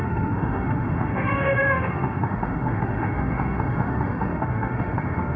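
A vehicle horn honks once, briefly, about one and a half seconds in, over a steady rushing background noise.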